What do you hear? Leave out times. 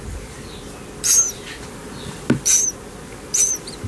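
Naked songbird nestlings begging with thin, high-pitched peeps that come irregularly.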